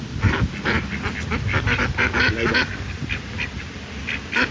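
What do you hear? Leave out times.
A small flock of ducks quacking.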